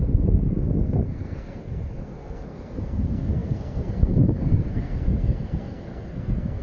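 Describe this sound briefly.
Wind buffeting the microphone, a low rumble that swells and drops in irregular gusts, over the wash of surf on the shore.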